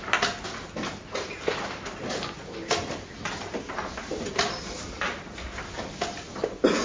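Wooden chess pieces being set down on boards and chess clocks being pressed at several tables: a scattered run of sharp clicks and knocks, the loudest about six and a half seconds in.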